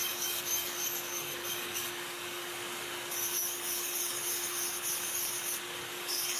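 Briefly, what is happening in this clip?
Dental lab handpiece with a bur grinding a metal crown coping.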